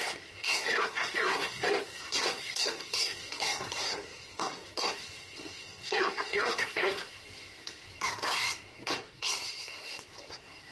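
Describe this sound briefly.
Metal spoon scraping and clinking against a steel pot while stirring rice being fried for pulao, in irregular strokes over a light sizzle.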